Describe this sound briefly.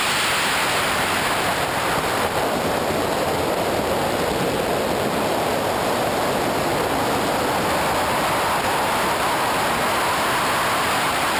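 Loud, steady rushing wind noise over the camera on a Porsche 911SC race car at track speed, with the car's sound buried in it and swelling and easing slowly.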